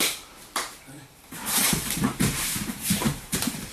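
Two grapplers scrambling on a foam mat as the bottom man comes up from knee-on-belly. There are two sharp slaps in the first second, then from about halfway a busy stretch of scuffling, rubbing and thuds of bodies on the mat.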